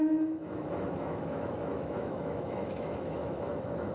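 Diesel locomotive horn blaring one steady note that cuts off about half a second in, leaving the locomotive's diesel engine running with a steady rumble and a faint whine.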